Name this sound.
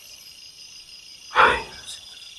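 crickets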